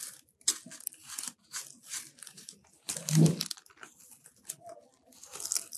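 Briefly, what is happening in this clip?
Apples being peeled with a knife: quick, irregular scraping strokes of the blade cutting through the peel.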